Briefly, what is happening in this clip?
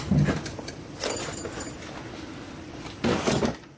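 A few soft thumps and shuffling handling noises over a faint steady hum.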